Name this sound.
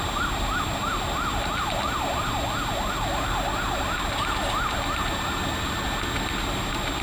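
siren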